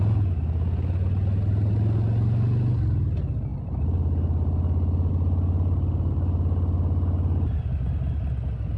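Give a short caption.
2019 Harley-Davidson Softail Standard's Milwaukee-Eight V-twin running while being ridden.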